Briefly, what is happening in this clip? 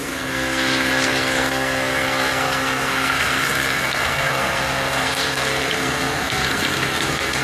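Water trickling from one small clay cup into the next and splashing into the pebble-filled basin of a homemade tabletop fountain: a steady flow with fine drip splashes.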